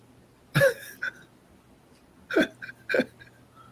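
A man laughing in three short bursts: one about a second in, then two close together near the end.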